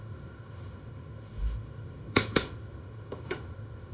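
A few sharp clicks of a spoon knocking against the metal cooking pan while the kheer is stirred: two loud ones close together about two and a half seconds in, then two fainter ones, over a low steady hum.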